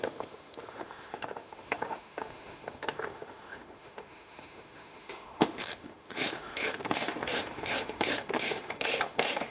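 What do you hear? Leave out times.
Hand ratchet clicking as it drives M6 bolts into a door frame to fasten a mirror bracket.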